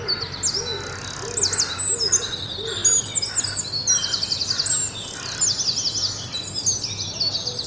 Avenue Nekkersgat, Uccle, Belgique - finally peace 5
Région de Bruxelles-Capitale - Brussels Hoofdstedelijk Gewest, België - Belgique - Belgien, 22 March 2020